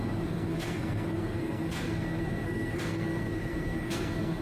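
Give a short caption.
Solventless silicone coating machine running.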